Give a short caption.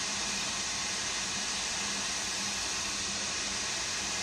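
Steady hiss of steam from a standing narrow-gauge steam locomotive, with a faint low hum under it.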